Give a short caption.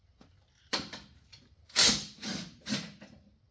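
A hand-held tool working the oil pan bolts loose under a raised car.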